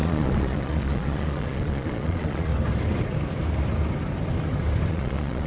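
Off-road jeep driving, a steady rumble of engine and rough-road noise without a clear engine pitch.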